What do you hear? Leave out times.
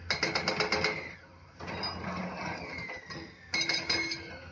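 Komatsu hydraulic excavators working a pile of cut stone blocks: repeated sharp clacks and clatters of stone knocking on stone and on the steel bucket, at irregular intervals, over the steady hum of the diesel engines and a thin whine that rises and falls.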